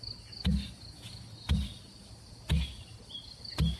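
Four dull, heavy thuds evenly spaced about a second apart, a hoe chopping into soft soil, over a steady high chirring of insects.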